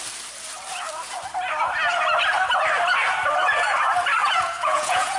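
A pack of beagles baying in chorus, many short, wavering voices overlapping, starting about one and a half seconds in.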